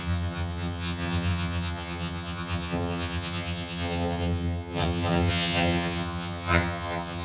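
Dry pastel stick rubbing on drawing paper in many quick strokes, faint, with a few light knocks about four and a half to six and a half seconds in.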